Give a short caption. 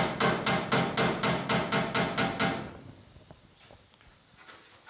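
Body hammer tapping the sheet-steel cab panel of a 1950 Chevy truck against a block of wood held behind it, knocking down a high spot beside the antenna hole.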